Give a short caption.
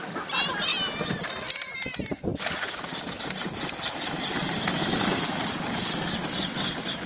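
Voices outdoors with a steady background noise, broken by several abrupt short silences where the recording cuts.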